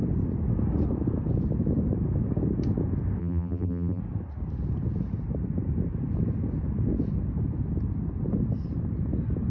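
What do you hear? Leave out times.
Wind buffeting the microphone: a steady, loud low rumble with a few faint small clicks over it.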